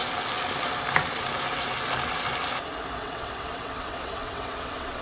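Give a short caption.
Chopped onions, tomatoes, peppers and green chillies frying in a non-stick pan: a steady sizzle, with a few clicks of a spatula against the pan as they are stirred.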